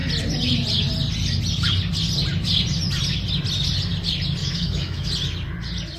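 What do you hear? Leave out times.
A flock of sparrows chirping continuously, many short overlapping chirps from different birds at once.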